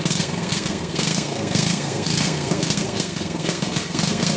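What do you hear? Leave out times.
2007 off-brand 125cc ATV's single-cylinder four-stroke engine running loudly, its revs rising and falling.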